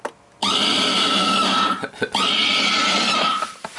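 Scary Maze Game jump-scare scream blaring from laptop speakers: a sudden, loud, harsh scream about half a second in, with a brief break in the middle, after a mouse click or two.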